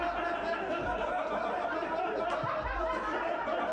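Live audience laughing at a punchline: many people laughing together in a dense, steady mass.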